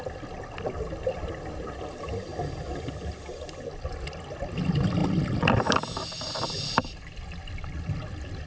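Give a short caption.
Scuba regulator breathing heard underwater.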